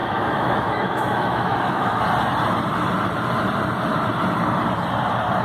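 Steady rush of air and motor noise from an electric furnace's blower running, with its heating elements energised and each drawing about 25 amps.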